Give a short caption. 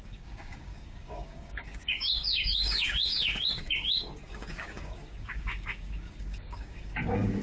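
Bird-bath fountain water trickling steadily, with frequent small splashes from a bird bathing in the basin.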